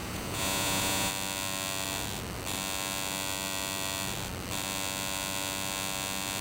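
Three faint electrical buzzes, each about two seconds long, with short gaps between them.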